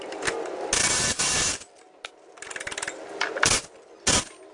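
A cordless power ratchet runs in short bursts while backing out the bolts at the driveshaft's front joint. The longest run comes about a second in, with two shorter ones near the end and sharp metal clicks of socket and tool between them.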